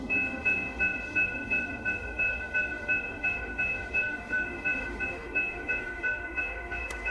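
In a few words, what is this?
crossing bell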